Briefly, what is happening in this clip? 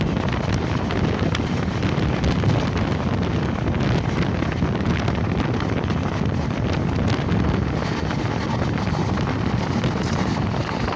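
Wind buffeting the microphone over the steady running noise of the Netravati Express passenger train, recorded from the moving train.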